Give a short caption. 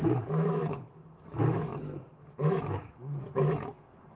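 Male lion roaring a full bout: several long, moaning roars that each fall in pitch.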